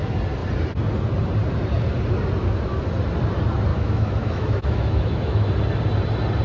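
Ambience of a large, busy indoor hall: a steady low rumble, likely ventilation, under an indistinct murmur of visitors' voices, broken twice by brief dips.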